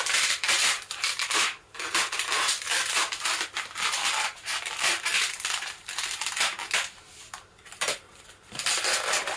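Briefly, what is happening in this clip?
Inflated latex modelling balloons being twisted and squeezed together by hand: continuous loud rubbery squeaking and crackling as the red and black balloons rub against each other.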